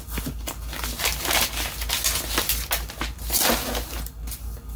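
Paper rustling and handling noise: a string of short crackles and scrapes, the loudest about three and a half seconds in, over a low steady hum.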